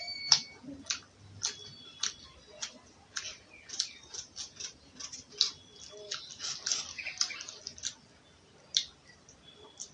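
A small bird chirping faintly and repeatedly: short sharp chirps, about two a second, with a denser run of chirps a little past the middle.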